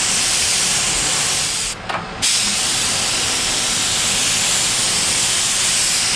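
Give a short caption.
Gravity-feed air spray gun hissing as it sprays gelcoat, in three long bursts.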